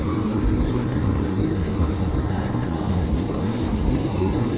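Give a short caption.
Steady rushing roar of Victoria Falls and its drifting spray, with wind rumbling on the phone's microphone.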